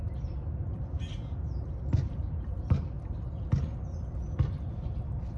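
Gasoline pouring from a red plastic gas can into the fuel tank of an Echo PB-580T backpack blower: a steady trickle, joined from about two seconds in by a low glug roughly every second.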